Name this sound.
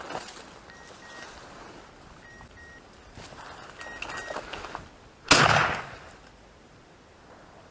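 shotgun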